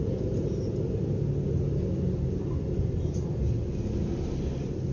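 Diesel O-Train railcar running along the line, heard from inside the passenger cabin as a steady low rumble of engine and wheels on the track.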